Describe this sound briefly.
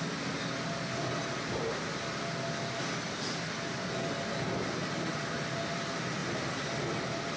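Horizontal metal-cutting band saw running, its blade sawing through a clamped metal bar: a steady mechanical drone of motor, wheels and blade.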